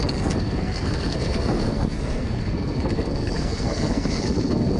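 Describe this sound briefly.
Strong wind buffeting the microphone.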